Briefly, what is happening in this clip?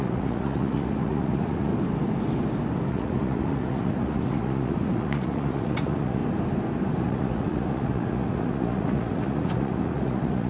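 Steady airliner cabin drone in flight: jet engine and airflow noise heard from a passenger seat, a low, even rush, with a few faint clicks.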